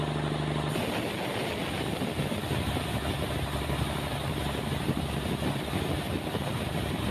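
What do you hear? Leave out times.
Sawmill machinery running steadily with a constant mechanical hum.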